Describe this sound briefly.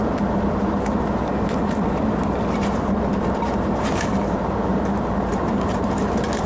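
Pet rabbit chewing kale: quick runs of small crisp crunching clicks, denser at some moments and sparser at others, over a steady low hum.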